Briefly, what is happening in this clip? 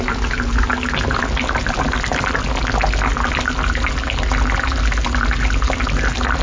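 Thick chicken curry bubbling in a clay pot, with a steady run of small pops and blips as the bubbles burst. A low hum runs underneath.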